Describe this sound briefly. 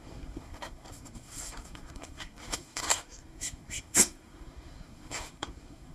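Scattered clicks, taps and paper rustles of hands handling an aerosol spray paint can and a paper-wrapped camera.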